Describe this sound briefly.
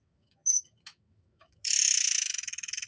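Caged murai air (air mancur) songbird singing sharp, high-pitched 'tembakan' phrases.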